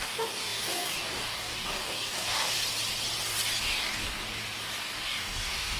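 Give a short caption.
Steam tank locomotive standing and hissing steam steadily while it takes water from a water column.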